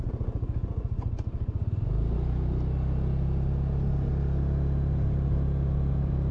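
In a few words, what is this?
scooter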